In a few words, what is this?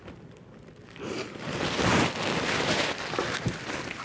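apple eating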